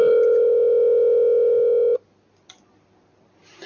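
A mobile phone placing a call, its ringing tone coming through the phone's loudspeaker: one steady tone lasting about two seconds.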